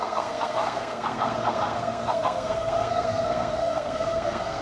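Battery-powered Plarail toy trains running on plastic track: a steady whine from the motor and gearbox, with irregular light clicks as the wheels pass over the track joints.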